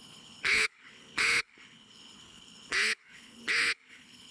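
Single-reed Arkansas-style Echo duck call blown in four short mallard hen quacks, two pairs, each note breaking from a higher to a lower pitch. The crack in each note sits too high, which the caller is trying to bring down.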